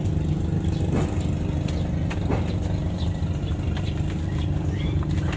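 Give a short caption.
A small engine running steadily at idle, a low, even hum.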